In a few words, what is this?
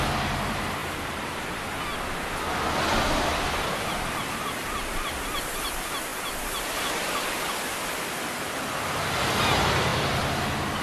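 sea waves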